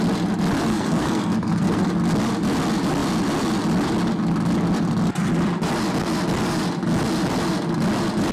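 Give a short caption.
Go-kart engine running loud and steady.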